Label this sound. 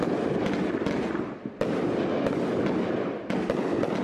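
fireworks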